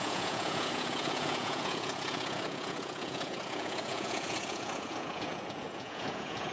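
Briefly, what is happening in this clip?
Class 25 diesel locomotive D7628, with its Sulzer engine, working hard as it hauls its train, heard from an open carriage window behind it, with the train's wheels running on the rails.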